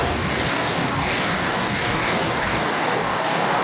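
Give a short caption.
A passenger train passing close at speed.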